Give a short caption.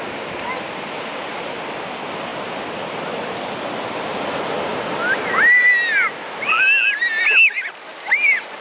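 Steady rush of ocean surf breaking on a sandy beach.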